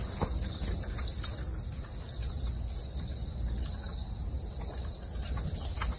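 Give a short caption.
Steady high-pitched insect chorus, crickets shrilling without a break.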